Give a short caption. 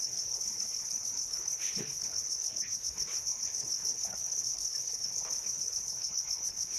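A steady, high-pitched insect trill, rapidly and evenly pulsing, with a few faint clicks scattered through it.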